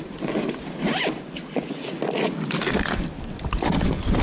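Zipper on a fabric tackle bag being pulled, several short zips one after another.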